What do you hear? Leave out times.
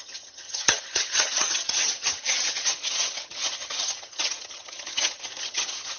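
Plastic packaging crinkling and rustling with many sharp crackles as a VHS tape is unwrapped by hand.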